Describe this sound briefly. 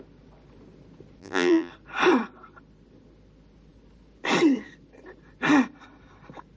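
A person's short, strained gasping cries, about ten of them, often in pairs, each breathy and falling in pitch.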